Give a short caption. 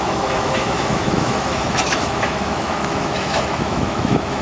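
Engine of a 1999 International digger derrick truck running steadily and driving the hydraulics that swing and lower the boom and auger.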